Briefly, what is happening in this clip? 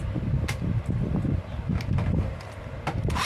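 Small plastic and metal clicks of a Beyblade spinning top being fitted together by hand.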